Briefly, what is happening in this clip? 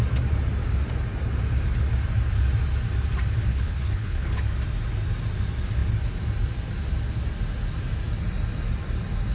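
Cockpit noise of an Airbus A320-family airliner on its landing rollout: a steady low rumble of engines and wheels on the runway, easing slightly as the aircraft slows.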